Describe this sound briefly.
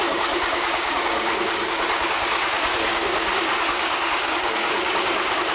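Techno track played in a DJ mix: a fast, steady beat of kick drum and hi-hats.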